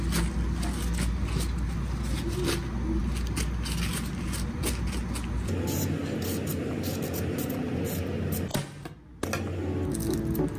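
Kitchen paper towel rustling and crinkling as blocks of tofu are pressed and patted dry. About five and a half seconds in this gives way to a hand-held vegetable peeler scraping along a carrot, with small scattered clicks over a steady low hum.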